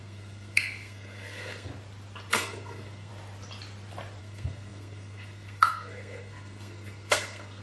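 Mouth sounds of eating banku with okra stew: four sharp, wet smacks from chewing and lip-smacking, one every one and a half to three seconds, with a few fainter ones between, over a steady low hum.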